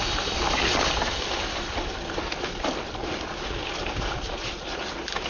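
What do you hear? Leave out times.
Gravel bike rolling along a rough dirt and gravel trail: steady wind noise on the handlebar camera's microphone over the rumble of the tyres.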